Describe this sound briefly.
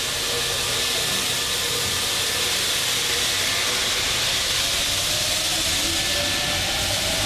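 NSWGR 32 class (P class) 4-6-0 steam locomotive 3237 hissing steam steadily as it pulls away, with no distinct exhaust beats.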